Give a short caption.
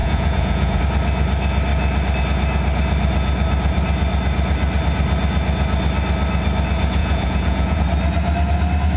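Diesel-electric freight locomotive HLCX 6337 passing close by under power, its engine running with a steady low pulse and a high whine.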